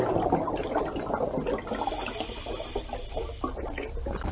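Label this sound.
water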